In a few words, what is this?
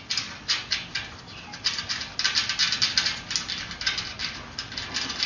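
nut and bolt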